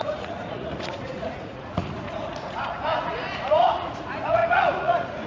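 Field sound from a small-sided football match on artificial turf: a few sharp thuds of the ball in the first half, then faint shouts of players.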